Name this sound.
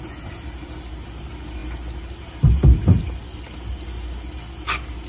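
faucet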